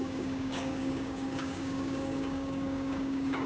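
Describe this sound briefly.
Two freight trains rolling past at once: a string of tank cars and a train of intermodal flatcars, their wheels rumbling and knocking over rail joints.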